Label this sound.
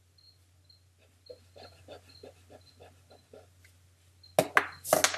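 pencil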